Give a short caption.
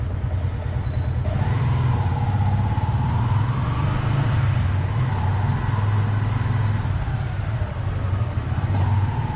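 Motorbike riding through traffic: a steady low engine rumble with road noise, and a higher whine that rises and falls a few times as the speed changes.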